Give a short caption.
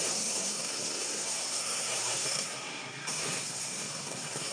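Racing motorcycle engine at high revs.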